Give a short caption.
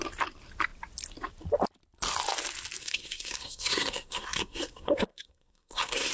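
Close-miked eating: crunching bites of fried dumplings and chewing, in loud bursts with brief breaks between them.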